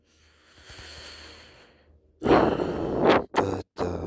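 A person breathes out softly, then lets out a louder, longer sigh about halfway through, followed by a short breath.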